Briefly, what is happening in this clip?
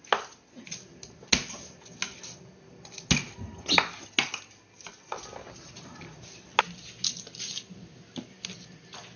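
Kitchen knife knocking on a wooden cutting board at irregular intervals as garlic cloves are cut.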